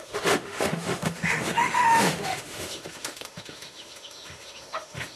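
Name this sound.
knife chopping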